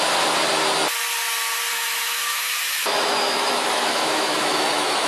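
DeWalt jobsite table saw running, its blade cutting grooves and rabbets in plywood. A steady motor whine under the noise of the cut, with abrupt changes in tone a few times.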